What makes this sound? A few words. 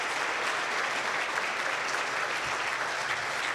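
applause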